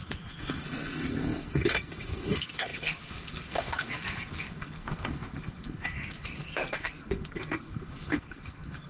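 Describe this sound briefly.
Metal spoon clinking and scraping in a cooking pot, and the pot's metal lid being handled. A string of sharp clinks.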